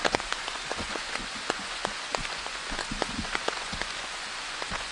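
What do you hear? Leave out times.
Steady rain, with many individual drops striking a surface as sharp clicks.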